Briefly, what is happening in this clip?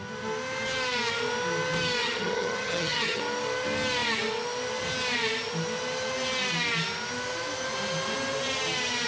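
Electric hand planer running and shaving the edge of a plywood hull.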